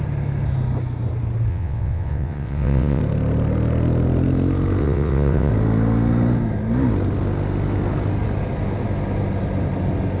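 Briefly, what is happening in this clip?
Husqvarna Svartpilen 401's single-cylinder engine running under way. It eases off for a moment.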